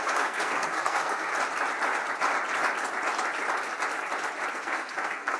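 Audience applauding: many people clapping at once in a dense, steady patter that thins slightly near the end.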